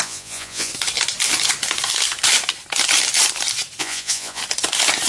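Plastic wrapper of a Team Coach trading-card pack crinkling and crackling as it is handled and torn open.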